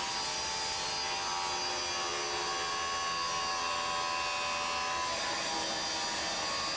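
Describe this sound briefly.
Continuous loud noise of metal-cutting work on the steel lifter liners inside a ball mill shell: a steady hiss with several drifting whistle-like tones over it.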